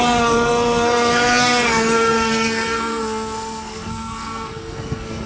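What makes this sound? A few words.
snowmobile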